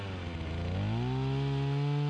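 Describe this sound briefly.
Old Stihl 041 AV Super two-stroke chainsaw cutting into a tree trunk.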